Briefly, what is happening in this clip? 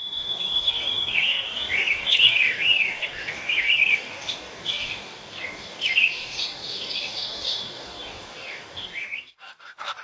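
Small birds chirping and trilling.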